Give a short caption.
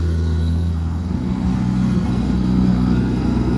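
Heavy truck's diesel engine running under way.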